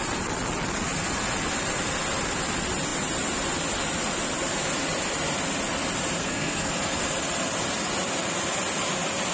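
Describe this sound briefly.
Touchless automatic car wash machine running over a car, a steady loud rushing noise.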